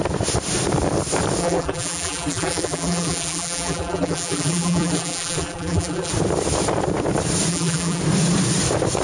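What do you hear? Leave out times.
Strong 25–30 knot wind buffeting the microphone in repeated gusts, over rough, whitecapped water rushing and splashing.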